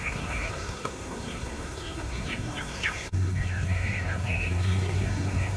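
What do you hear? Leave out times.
Several small songbirds chirping and trilling.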